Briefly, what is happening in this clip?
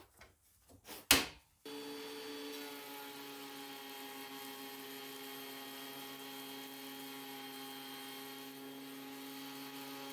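A few sharp clicks and knocks as the cutter head of a DeWalt DW734 thickness planer is lowered and locked.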